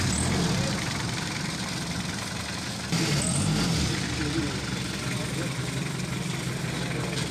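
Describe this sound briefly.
Pickup truck engine idling steadily.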